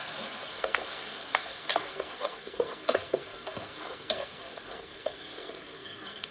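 Chopped vegetables and sauce sizzling in hot oil in a stainless steel pan while being stirred with a metal spatula. The spatula clicks and scrapes against the pan several times through the middle of the stretch, and the sizzle then settles to a steady hiss.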